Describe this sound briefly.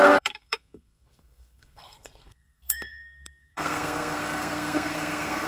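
Excavator engine running with a steady hydraulic whine, heard in a string of short clips split by sudden cuts and brief silences.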